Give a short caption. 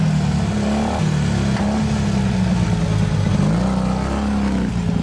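Boxer-twin motorcycle engine revving up and down in short blips as it is ridden slowly over logs.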